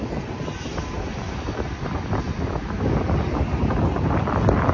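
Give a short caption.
Wind noise on the microphone, a steady low rumble, with people's voices in the background.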